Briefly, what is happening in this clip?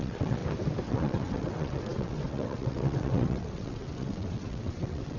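Thunderstorm noise.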